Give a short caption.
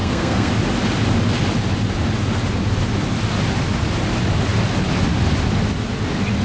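Fast run over choppy water in a motorboat, with jet skis running alongside: loud wind rush on the microphone and churning wake and spray over a low engine drone.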